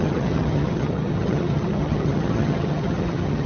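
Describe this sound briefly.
Motor and propeller of a radio-controlled model airplane, heard close up from a camera on board, running steadily under a rush of wind.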